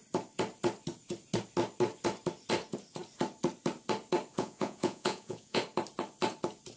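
Pestle pounding chilies, shallots, garlic and lime leaves in a mortar into a spice paste. Rapid, even strokes, about five a second, each a sharp knock with a brief ring.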